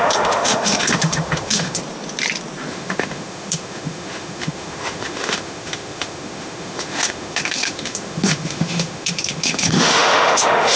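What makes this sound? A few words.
gunshot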